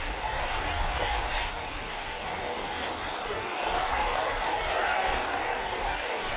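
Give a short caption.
Eurocopter EC135 P2+ helicopter with twin Pratt & Whitney PW206B turboshaft engines and a ducted Fenestron tail rotor, hovering low and air-taxiing. Its rotor and turbine noise runs loud and steady, with a constant whine over a deep rumble.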